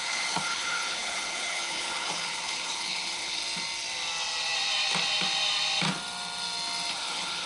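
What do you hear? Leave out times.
Amico 12-volt DC 5 rpm gearmotor running steadily, turning a 1-inch auger bit that pushes dry dog kibble out of a plywood hopper. The whine is even, with a few sharp clicks along the way.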